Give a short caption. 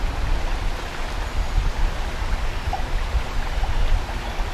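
Steady rush of flowing river water, with a strong low rumble underneath.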